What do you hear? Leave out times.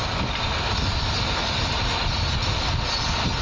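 Strong wind buffeting the microphone in a heavy, fluttering rumble, over the steady drone of an idling engine.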